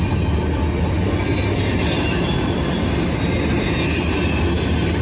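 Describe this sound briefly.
Double-stack intermodal container cars rolling past on jointed steel wheels: a steady loud rumble of wheels on rail, with brief high wheel squeals several times.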